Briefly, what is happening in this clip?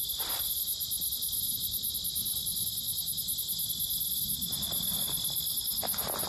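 Crickets trilling in a steady, high, unbroken chorus.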